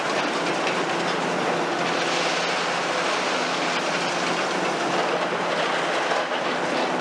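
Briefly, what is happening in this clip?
Liebherr R960 demolition excavator at work: its diesel engine running steadily under load, with frequent metallic clattering and scraping as its demolition shear works concrete and scrap steel rubble.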